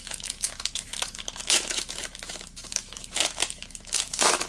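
Plastic cello wrapper of a Panini NBA Hoops fat pack being torn open and crinkled in the hands: a run of crackles with a few louder bursts.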